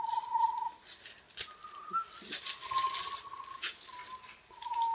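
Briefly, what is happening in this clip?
Aluminium foil crinkling and crackling as it is handled and folded in the hands, with a person whistling a wandering tune over it in short, gliding phrases.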